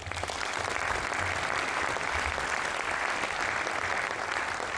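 Audience applauding: dense, steady clapping that begins right after the speech ends and builds within the first second.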